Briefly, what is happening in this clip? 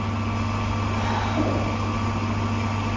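A quiet pause filled only by a steady low electrical hum and hiss, the room tone of the hall and recording chain.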